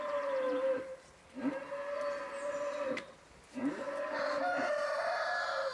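Rooster crowing: three long, drawn-out calls in a row, each opening with a short rise and holding a steady pitch. The last is the longest and trails off.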